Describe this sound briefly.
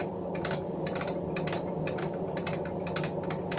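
Jet JMD-2S milling machine table being moved slowly along its ways under a dial test indicator.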